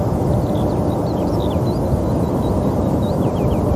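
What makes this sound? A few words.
jet airliner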